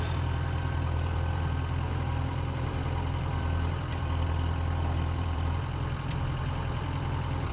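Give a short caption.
Kubota tractor's diesel engine running steadily while it works a front-end loader with a grapple bucket.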